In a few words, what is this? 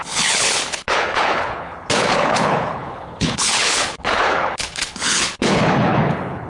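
gunfire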